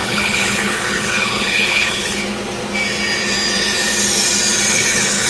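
Band saw running with its blade cutting through a thick wooden blank as the blank is fed along a template, a steady machine hum under the changing sound of the cut. A dust extractor runs on the saw.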